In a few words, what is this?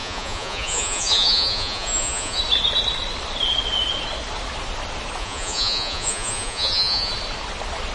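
bird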